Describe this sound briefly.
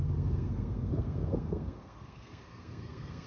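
Road traffic: engines and tyres of vehicles driving past.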